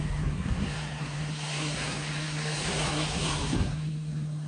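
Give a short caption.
Small waves washing up a sandy beach and draining back, two swells of surf hiss that rise and fade.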